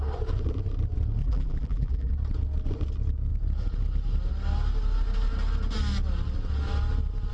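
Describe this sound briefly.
A speedway derby car's engine heard from inside the car, its pitch rising and falling over and over as it is driven hard, over a heavy low rumble.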